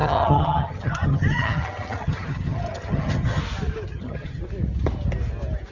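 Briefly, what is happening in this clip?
Soft tennis play: scattered sharp pops of rackets striking the soft rubber ball over a steady low wind rumble on the microphone.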